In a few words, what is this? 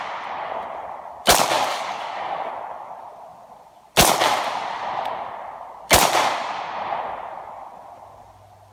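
pistol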